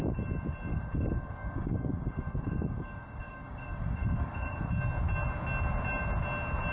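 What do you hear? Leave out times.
Railroad grade-crossing warning bell ringing steadily while the crossing gates are down, with irregular low rumbling underneath.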